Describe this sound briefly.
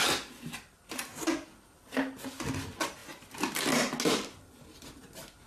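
Cardboard box being opened by hand: a series of irregular scraping, rustling bursts as the flaps are pulled open and the packed parts inside are handled.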